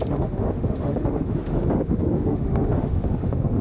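Wind buffeting the microphone of a handheld camera: a loud, even rush of low noise throughout.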